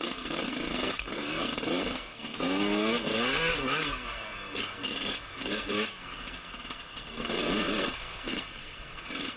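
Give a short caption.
Two-stroke engine of a 1999 Yamaha YZ125 dirt bike, heard from its on-board camera, revving up and down again and again as it is ridden along a rough trail.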